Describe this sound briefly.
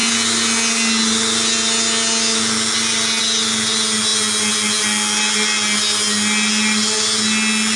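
Dremel rotary tool running steadily at high speed with a polishing point working inside a 1911 .45 barrel's throat and chamber.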